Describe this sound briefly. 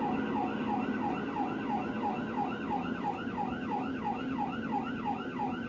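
Police car siren in fast yelp mode.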